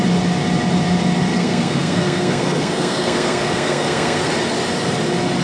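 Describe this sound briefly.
Kaeser BS51 40 hp rotary screw air compressor starting up: a few clicks.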